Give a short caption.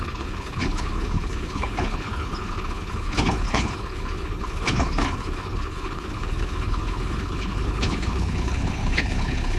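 Tractor diesel engine running.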